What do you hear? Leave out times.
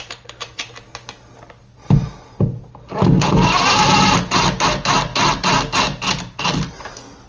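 Hilti cordless drill driving screws into a plastic shower valve trim, in short runs with clicks and knocks of handling between them.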